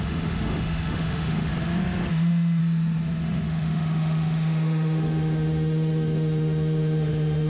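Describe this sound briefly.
Kawasaki sport bike's engine running under way, heard from on board.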